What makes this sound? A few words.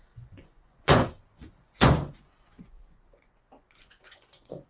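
cabinet door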